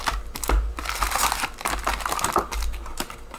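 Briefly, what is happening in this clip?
Hockey card pack wrappers being torn open and crinkled by hand, in irregular rustling bursts.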